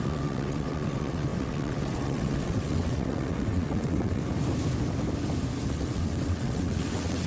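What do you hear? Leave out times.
Suzuki scooter engine running under way.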